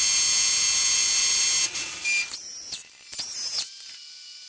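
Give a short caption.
Mill-drill running an end mill through a 4140 steel bar: a steady high-pitched machine whine.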